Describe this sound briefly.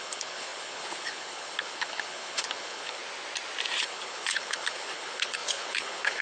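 Glock 43 pistol being reassembled by hand: sharp metal clicks and clatter as the barrel, recoil spring and slide are fitted back together. The clicking comes in three bunches.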